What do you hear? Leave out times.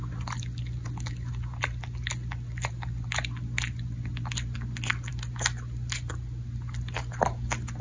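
A Shih Tzu crunching and chewing a hard prescription dog treat: a long run of sharp, irregular crunches.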